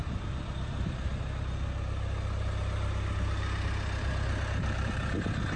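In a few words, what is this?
car engine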